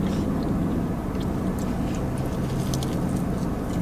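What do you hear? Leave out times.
Chewing and biting into a fried chicken finger.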